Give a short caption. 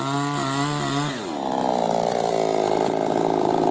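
Star Kut SKE-CS 22 chainsaw running at high throttle.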